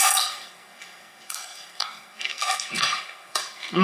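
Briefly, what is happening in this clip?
A fork scraping and clinking in a bowl of crunchy kale-and-cabbage salad as bites are picked up, in short separate scrapes and clicks.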